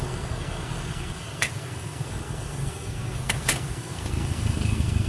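A steady low engine-like rumble, growing a little louder near the end, with a few short sharp crackles of thin plastic takeaway bags being handled and knotted: once about one and a half seconds in, then twice in quick succession around three and a half seconds in.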